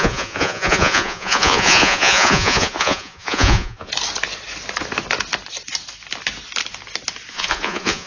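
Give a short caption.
Packaging being handled.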